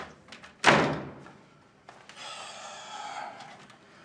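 A wooden door slammed shut, one loud bang about a second in after a lighter knock. A quieter, hissing sound lasting over a second follows.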